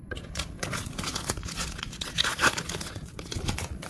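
Foil trading-card pack wrapper being torn open and crinkled in the hands, a dense run of crackling and ripping that starts a moment in.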